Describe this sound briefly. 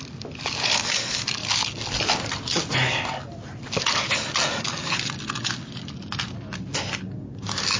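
Rustling and crinkling handling noises with scattered sharp clicks and knocks, uneven and stop-start.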